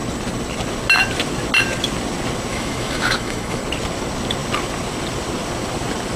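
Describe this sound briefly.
Mouth sounds of a man chewing a raw Anaheim chili pepper: soft, scattered smacks and ticks.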